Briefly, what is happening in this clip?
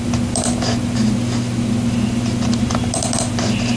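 Computer mouse clicks.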